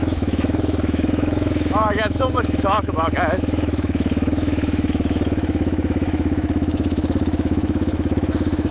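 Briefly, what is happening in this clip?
Yamaha Raptor 700R quad's single-cylinder engine running at a steady, loud cruise as it is ridden along a dirt trail, heard from the rider's helmet. The engine note holds nearly one pitch.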